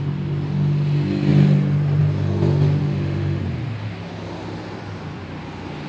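Motor vehicle engine running close by: a low hum that swells about one and a half seconds in, then drops away about four seconds in.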